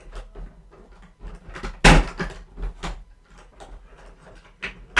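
Small clicks and taps from a compartment of a rock-and-mineral advent calendar being opened and the stone inside taken out, with one sharp knock about two seconds in and two more clicks near the end.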